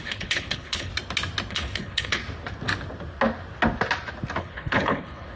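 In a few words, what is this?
pipe cutter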